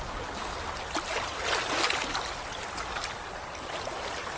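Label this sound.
water lapping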